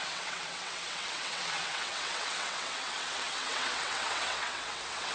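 Steady rushing hiss of skiing downhill: skis sliding over packed snow, with air moving past the microphone.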